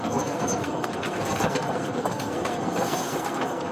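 Truck cab interior on the move: steady engine and road rumble with scattered rattling clicks.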